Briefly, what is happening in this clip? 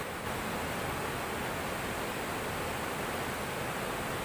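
Fast river water rushing over rocks in rapids, a steady, unbroken noise of running water.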